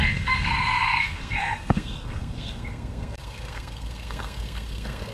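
A rooster crowing once, a long held call about half a second in, followed by a single sharp click, over a low steady rumble.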